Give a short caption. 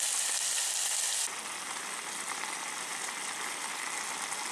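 Potatoes and vermicelli sizzling in a pot on a portable gas canister stove: a steady frying hiss.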